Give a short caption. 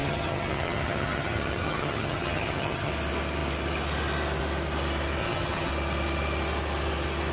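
Bus engine running steadily under way, heard inside the cab: a constant low hum with road noise, unchanged in level throughout.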